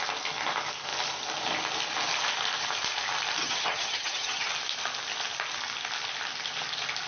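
Diced capsicum and potato sizzling steadily in hot oil with cumin seeds in a metal kadhai, with fine crackling throughout. A slotted steel spoon scrapes against the pan now and then as the vegetables are stirred.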